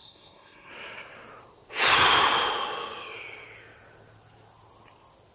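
A loud breath out close to the microphone, starting sharply about two seconds in and fading away over about a second. A steady high-pitched insect trill runs behind.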